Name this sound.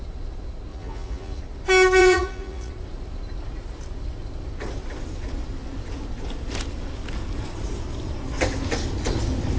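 freight train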